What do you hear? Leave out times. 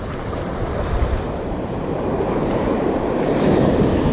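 Small surf waves washing onto a sandy beach, with wind buffeting the microphone.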